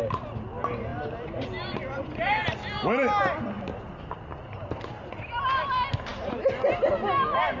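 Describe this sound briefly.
Scattered shouts and calls from soccer players and people on the sideline, too distant to make out.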